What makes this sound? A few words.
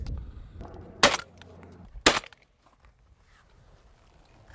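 shotgun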